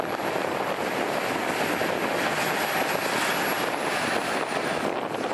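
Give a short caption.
Shantui crawler bulldozer's diesel engine working under load as the machine pushes sand, a steady heavy mechanical noise with no pauses.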